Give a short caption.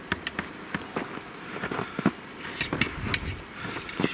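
Footsteps crunching through snow, an irregular run of crunches with a few soft thuds.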